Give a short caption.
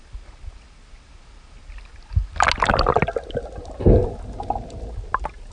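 Underwater audio heard through a camera housing: a steady low rumble of moving water with irregular muffled knocks and scrapes, several of them loud, from the diver handling a speared fish and speargun.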